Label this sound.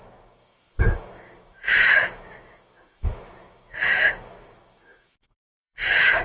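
breathing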